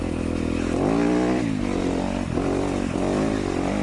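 Yamaha YZ250FX dirt bike's single-cylinder four-stroke engine under throttle, revving up about a second in, then falling and picking up again several times as the rider rolls on and off the gas along a trail.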